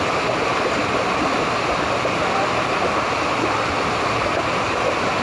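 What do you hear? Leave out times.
Water rushing steadily through an enclosed tube water slide, an even, unbroken wash of noise.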